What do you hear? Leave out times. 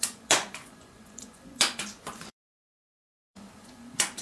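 Wet hands slapping a lump of minced meat back and forth between the palms, shaping a cutlet.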